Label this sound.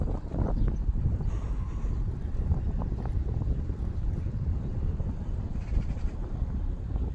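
wind noise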